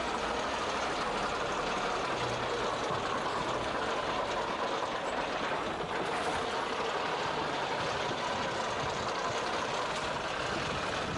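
Engine of a classic Dennis fire engine running steadily close by.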